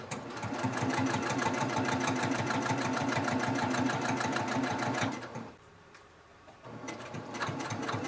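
Domestic sewing machine stitching a seam through two layered fabric blocks, its needle running in a fast, even rhythm. It starts a moment in, runs for about six seconds, stops briefly and then starts again.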